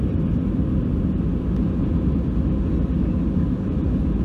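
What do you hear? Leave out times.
Inside the cabin of an Airbus A319 on its takeoff roll: the two CFM56 turbofan engines running steadily at takeoff thrust, with the low rumble of the wheels on the runway.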